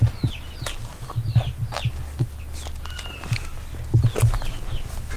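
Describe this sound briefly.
Footsteps and low thumps from walking along a dirt garden path, with small birds chirping now and then in the background.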